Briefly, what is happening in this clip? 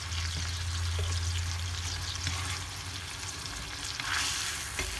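Skin-on chicken sizzling steadily as it pan-sears in oil in a stainless steel skillet.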